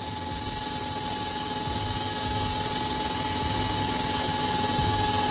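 Mi-35M helicopter in flight, heard from aboard: the steady whine of its twin turboshaft engines over rotor and airflow noise, slowly getting louder.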